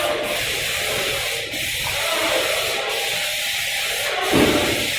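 Paint spray gun hissing steadily as it sprays primer onto a wall, the hiss dipping briefly about every second and a half.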